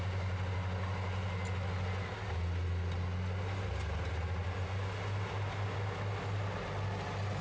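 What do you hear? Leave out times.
Heavy diesel engine of earthmoving equipment running steadily with a deep, continuous rumble.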